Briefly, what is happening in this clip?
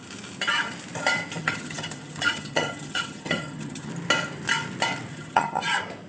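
Sliced garlic and ginger sizzling in hot oil in a frying pan, stirred with a metal spatula that scrapes and taps against the pan again and again.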